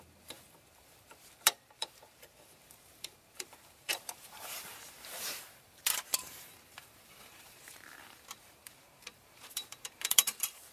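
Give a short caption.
Irregular metallic clicks, clinks and knocks of hand tools and parts being handled at a Suzuki Palette's rear wheel hub and drum-brake assembly. There are a few louder clanks and some short rustling noises.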